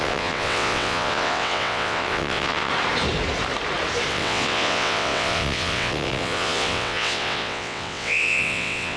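Ice hockey game on the ice: skates and sticks under a steady arena din, then a referee's whistle blown once near the end, one steady blast about a second long, stopping play.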